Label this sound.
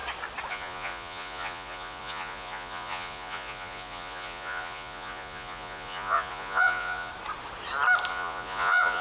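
grebe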